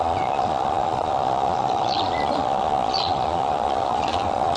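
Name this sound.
bird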